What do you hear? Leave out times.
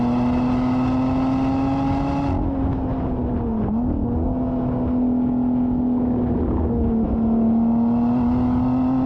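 A track-day vehicle's engine heard onboard while lapping a circuit at speed. The revs climb and fall.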